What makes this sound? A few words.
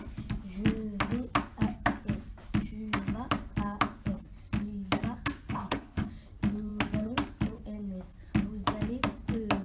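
singing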